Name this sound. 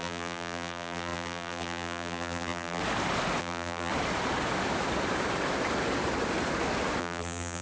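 stream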